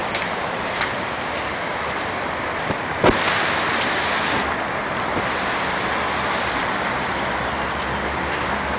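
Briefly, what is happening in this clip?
Steady rushing of fast-moving creek floodwater.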